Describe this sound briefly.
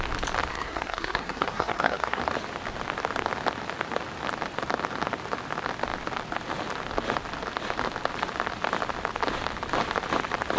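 Steady heavy rain, a dense, even patter of drops on a surface.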